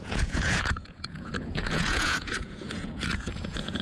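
Catfish croaking as it hangs from the angler's grip: rasping, crackly grating in two longer spells, then a few short clicks.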